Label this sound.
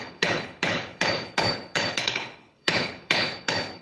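hammer on anvil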